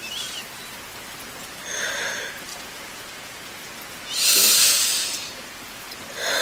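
A woman breathing slowly and softly as in sleep, about one breath every two seconds. The breath about four and a half seconds in is sharper and louder than the rest.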